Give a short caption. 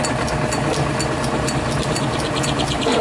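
Small metal lathe running, taking a light turning cut on a brass piston to bring it to size for its cylinder bore: a steady motor and gear hum with a fast, regular ticking.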